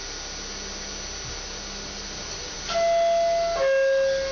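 Steady hum inside an R44 subway car, then about three seconds in a loud two-tone door chime: a higher held tone for about a second, then a lower one for nearly a second, the signal that the doors are closing.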